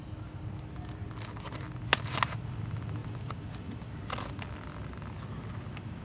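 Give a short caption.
Cutting through duct tape and plastic packaging with a blade: a few short snips and crinkles, scattered irregularly.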